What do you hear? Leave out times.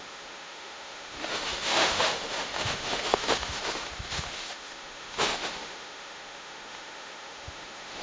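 Woven plastic corn sack crinkling and cloth rustling as towels and rags are stuffed into it, in four bursts with quieter pauses between.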